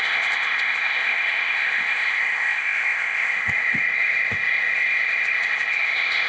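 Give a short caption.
Sound decoder in an HO-scale Athearn GP35 model locomotive playing its diesel engine sound as the model runs, thin and tinny through the tiny onboard speaker with no bass.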